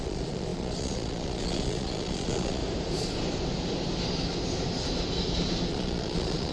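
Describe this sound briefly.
Inside an R211A New York City subway car running on the A express line: a steady rumble of wheels on track with a constant low hum.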